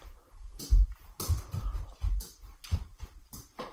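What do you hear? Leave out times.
Soft, irregular thuds and taps of a soccer ball dribbled quickly with bare feet on carpet, with footfalls.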